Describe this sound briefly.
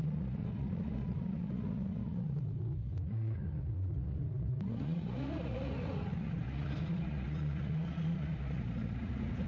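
McLaren 765LT's twin-turbo V8 under way, its note rising and falling over and over as the revs climb and drop.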